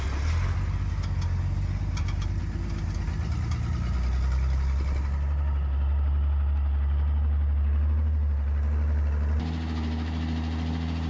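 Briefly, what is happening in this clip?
A 1953 Chevrolet 5700 cab-over truck's 235 inline-six engine running as the truck drives. It is heard partly from inside the cab.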